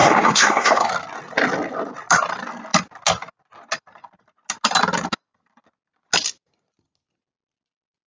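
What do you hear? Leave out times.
Two Beyblade spinning tops, Wonder Valtryek and Spiral Treptune, whirring and scraping around a plastic Beyblade stadium with a dense metallic rattle and clashes.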